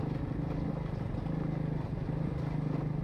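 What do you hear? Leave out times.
Yamaha motorcycle engine running under load while climbing a dirt track, its note rising and falling as the throttle changes.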